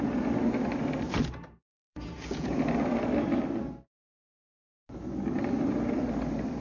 Sound effects > Objects / House appliances
DOORSlid-Samsung Galaxy Smartphone, CU Vinyl Patio Door, Slide Open, Close Nicholas Judy TDC
A vinyl patio door sliding open and closed. Recorded at Lowe's.
close, door, foley, open, patio, Phone-recording, slide, vinyl